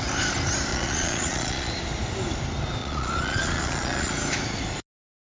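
Radio-controlled cars racing on a dirt oval track, their motors giving high-pitched whines that rise and fall as they pass, over a steady low rumble. The sound cuts off abruptly about five seconds in.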